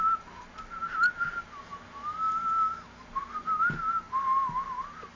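A person whistling a wandering tune with the lips, a clear pure tone in about five short phrases separated by brief pauses.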